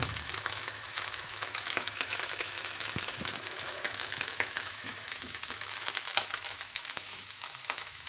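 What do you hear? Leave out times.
Rice noodles, egg and bean sprouts frying in a pan with a steady sizzle, with many small clicks and scrapes as they are mixed together.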